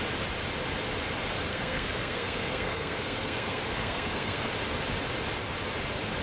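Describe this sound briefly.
Steady rush of airflow and engine noise on a camera riding on the MAGMA unmanned aircraft's wing in flight: an even, unbroken roar with a strong high hiss.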